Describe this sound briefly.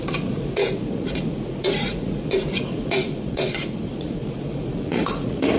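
Cubed cheese being scraped off a plate into a stainless steel mixing bowl, with a metal spoon clinking against the dish and the bowl.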